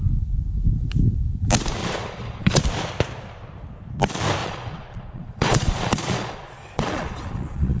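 A string of shotgun shots, about five loud ones and a few fainter, more distant ones, each followed by a fading echo. The shots are fired at birds flying high overhead, which the hunters call sky busting.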